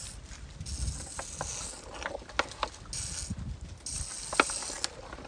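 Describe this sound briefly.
African elephant calf gulping milk from a bottle held up in her trunk: irregular clicks and short hisses.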